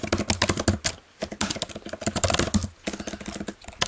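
Typing on a computer keyboard: quick runs of key clicks with a couple of short pauses.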